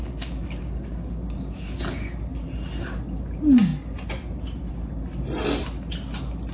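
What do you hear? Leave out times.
Spoons clinking against ceramic bowls and plates during a meal, in scattered light clicks.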